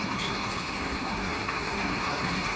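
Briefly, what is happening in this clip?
Mahindra 605 DI tractor's diesel engine running under load, its pitch rising and falling as the tractor drives and works its front-end loader.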